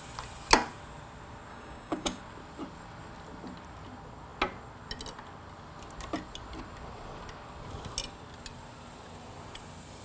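Scattered light clicks and taps of a motorcycle's wiring harness being clipped back into place by hand, with the loudest click about half a second in.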